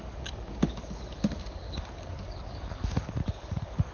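Footsteps on dirt ground, heard as a series of irregular thuds. A sharper thud comes just under a second in and another about half a second later, with a quicker cluster near the end.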